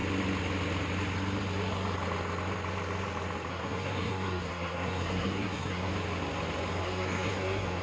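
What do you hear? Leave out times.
Rebuilt Porsche 911 3.2 Carrera air-cooled flat-six idling steadily on an engine test stand, with its belt-driven cooling fan turning.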